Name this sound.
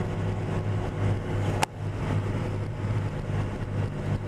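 tractor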